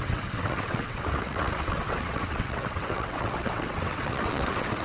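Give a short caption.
Steady road and wind noise of a car driving on a paved road.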